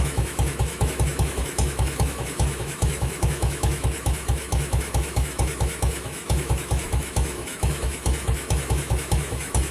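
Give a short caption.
Classic BSA British motorcycle engine idling.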